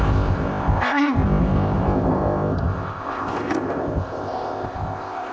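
Motorway traffic passing at speed, a steady rush of tyre and engine noise. About a second in, a vehicle horn gives one short toot.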